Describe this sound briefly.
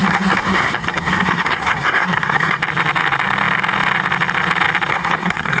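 Small multirotor drone's electric motors and propellers buzzing steadily, heard from on board. The hum drifts lower and higher in pitch as the motors change speed.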